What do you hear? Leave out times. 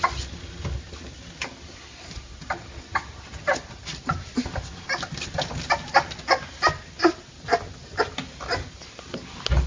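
Month-old miniature bull terrier puppies giving many short, faint squeaks and whimpers, mixed with light scratching and rustling of small claws on bedding and paper.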